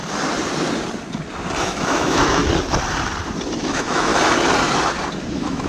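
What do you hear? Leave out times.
Skis carving down a groomed slope.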